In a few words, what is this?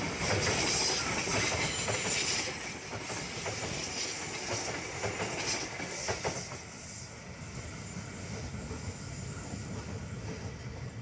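train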